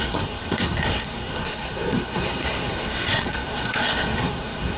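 A metal scraper scraping and clicking against a 3D printer's build plate as it is worked under the base of a print to pry it loose: a sharp click about a second in and another near four seconds in, with faint scraping between.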